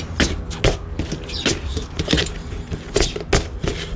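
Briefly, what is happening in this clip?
Irregular sharp clicks, taps and knocks from a mountain-bike tubeless tyre and rim being handled and worked on the wheel.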